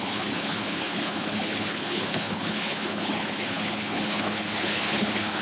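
Yamaha 225 outboard motor running steadily with the boat under way, a constant engine hum over the rush of water from the wake.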